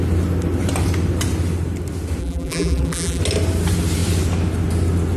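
Scattered sharp metal clinks and taps of hand tools on the steel bolts and flange of a chilled-water strainer cover, about six in all, over a steady low hum of plant-room machinery.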